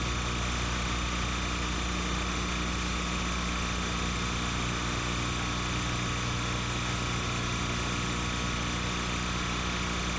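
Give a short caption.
Steady, unchanging electrical hum and hiss with a buzzy mix of fixed tones, the noise floor on the soundtrack of silent film footage; no sound from the filmed scene.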